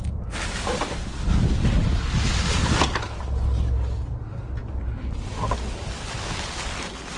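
Wind buffeting the microphone as a steady low rumble, with irregular bursts of plastic trash bags rustling as they are handled.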